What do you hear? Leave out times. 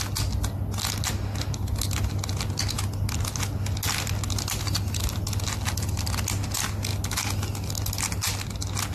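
Plastic twisty puzzle being turned by hand: irregular clicks and clacks as the pieces snap through their turns, over a steady low hum.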